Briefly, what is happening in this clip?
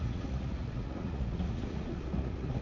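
Freight train of open box wagons rolling past, wheels clattering over the track in a continuous rumble with rapid clickety-clack. The sound holds steady as the wagons go by.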